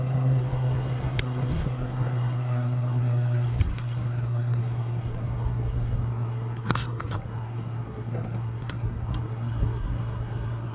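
Steady low engine hum from motor traffic, with a few light clicks about a second in and around six and a half seconds in.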